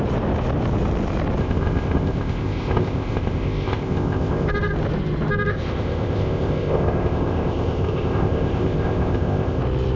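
Motorcycle on the move, a steady engine hum under heavy wind noise on the microphone. About halfway through, a horn gives two short beeps, and an engine note starts to drone a little higher just after.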